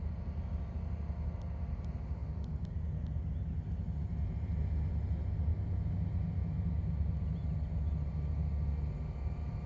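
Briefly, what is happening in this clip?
A 1958 Chevrolet driving slowly past, its engine a steady low rumble that grows a little louder as the car comes close and eases off as it pulls away.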